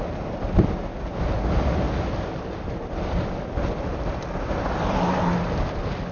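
Strong storm wind blowing over the microphone: a rushing noise that rises and falls in gusts, with a sharp knock about a second in.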